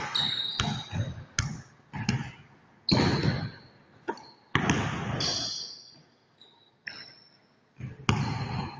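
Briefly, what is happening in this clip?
Basketball dribbled and bounced on a hardwood gym floor, in quick runs of sharp bounces broken by short pauses, with brief high squeaks of basketball shoes on the court.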